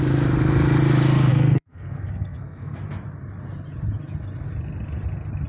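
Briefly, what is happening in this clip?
A motor vehicle's engine running close by with a steady hum, growing louder.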